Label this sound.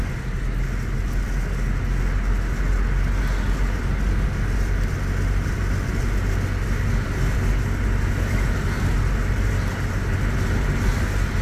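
car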